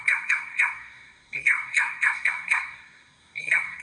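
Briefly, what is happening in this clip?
White-rumped shama (murai batu) singing loudly.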